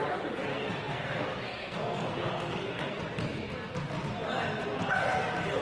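Many young people chattering at once in an echoing sports hall, with scattered thuds of balls dropping onto the floor.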